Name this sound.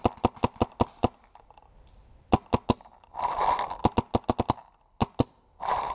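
paintball marker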